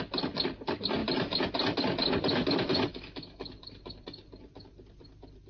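A rapid, even run of sharp clacks, about six a second, loud for about three seconds and then fading away.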